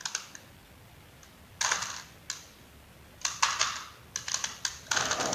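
Ordinary plastic 3×3 Rubik's cube being turned by hand: short bursts of clicking and clacking layer turns, separated by pauses of up to about a second.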